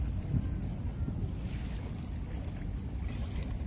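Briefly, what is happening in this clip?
Wind buffeting the microphone over a steady low rumble.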